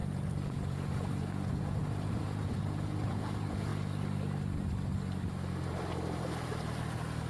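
Low, steady engine-like drone, made of several held low tones that weaken somewhat after the middle, over the rush of fast-flowing river water and wind noise on the microphone.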